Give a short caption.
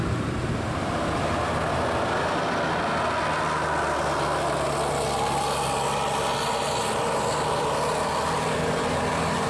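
Road traffic: buses, cars and a truck passing with their engines running.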